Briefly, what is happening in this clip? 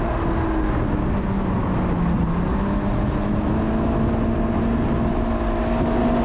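Jet ski engine running under way, its pitch falling and rising as the throttle changes.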